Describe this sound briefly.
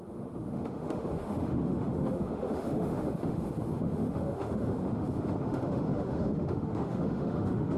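Queensland Rail 2000 class diesel rail motor running along the line, heard from on board: a steady engine hum mixed with the rumble of wheels on the rails.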